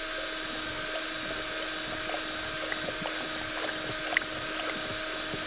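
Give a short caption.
Cordless drill spinning a paddle mixer in a bucket of water-based paint, running steadily at speed to mix in black tint.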